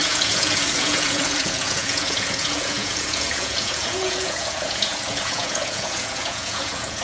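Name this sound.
pouring water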